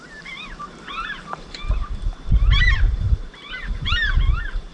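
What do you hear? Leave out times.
Birds calling: many short chirping calls that rise and fall in pitch, several overlapping through the whole stretch. A low rumble comes and goes under them.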